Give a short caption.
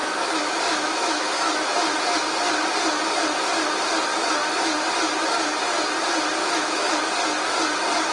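Vitamix blender blending oats for oat milk.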